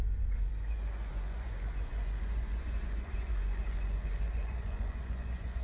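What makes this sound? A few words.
truck engine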